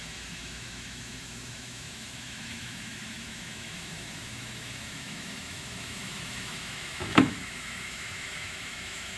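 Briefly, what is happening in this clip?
Single-disc rotary floor machine running steadily as its brush scrubs shampoo into a wet area rug: a low motor hum under a wet swishing hiss.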